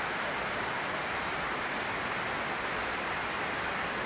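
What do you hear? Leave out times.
Loud steady rush of water pouring over a low concrete weir.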